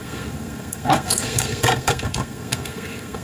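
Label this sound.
handling clicks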